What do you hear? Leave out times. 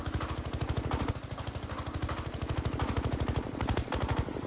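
Single-cylinder diesel generator engine running on a kerosene and isopropyl alcohol mix, knocking hard with a rapid, even 'khat khat khat' beat that is very loud; the owner takes it for the engine being damaged inside.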